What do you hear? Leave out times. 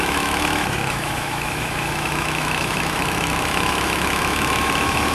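Royal Enfield Hunter 350's single-cylinder engine pulling away under way.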